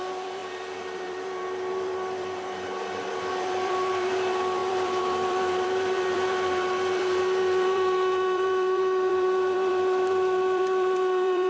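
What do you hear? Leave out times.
Guilliet LKL thickness planer running with no board being fed, giving a steady high whine with a stack of overtones that holds its pitch throughout.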